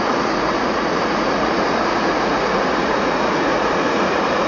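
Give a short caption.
Boeing 747-400's four General Electric CF6-80C2 turbofans running at taxi power as the jumbo jet passes close by: a loud, steady jet roar and whine.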